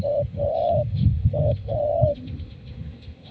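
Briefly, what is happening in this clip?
Spotted dove cooing in fast runs of short, arched notes.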